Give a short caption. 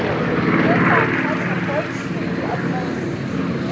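The twin Pratt & Whitney R-2000 radial engines and propellers of a de Havilland Canada DHC-4 Caribou drone steadily as it flies low.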